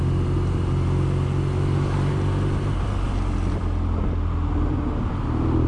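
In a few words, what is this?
motorcycle engine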